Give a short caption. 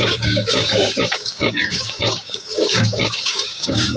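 A litter of 10-day-old piglets suckling at a sow's teats: a continuous run of quick wet smacking and sucking clicks.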